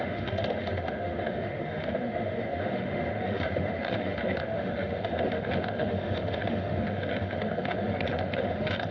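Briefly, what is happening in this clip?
Mountain bike rolling fast over a dirt forest trail, heard from a camera on the moving rider.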